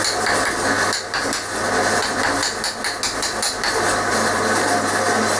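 Light, quick taps of a tool on a sand mould in a wooden moulding flask, a few a second, while patterns are bedded into the sand. The tapping stops about three and a half seconds in, leaving a steady background hum.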